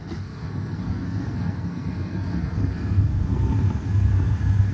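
Lennox ML193 gas furnace's blower running with a steady low rumble.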